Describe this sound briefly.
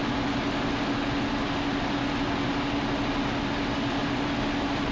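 A steady mechanical hum with one constant low tone over an even hiss, unchanging throughout.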